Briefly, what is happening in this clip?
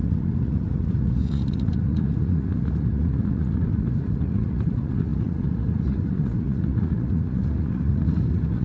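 Cabin noise of a Boeing 737-800 climbing after takeoff, heard from a window seat over the wing: the steady low roar of its CFM56-7B turbofan engines and the rushing airflow.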